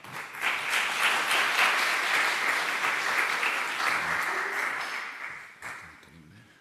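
Audience applauding, building up within the first second and dying away about six seconds in.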